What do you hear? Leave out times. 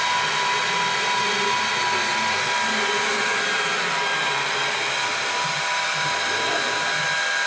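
CNC milling machine running a G-code job: a steady high whine from the spindle, under lower stepper-motor tones that keep shifting in pitch as the axes move.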